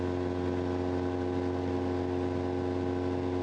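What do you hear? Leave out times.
Titan Tornado light aircraft's engine and propeller running steadily at cruise, heard from inside the open cockpit as an unchanging drone.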